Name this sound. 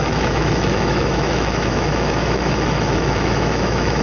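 gas torch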